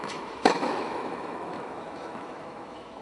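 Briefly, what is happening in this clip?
Tennis ball being struck and bouncing during a rally on an indoor hard court.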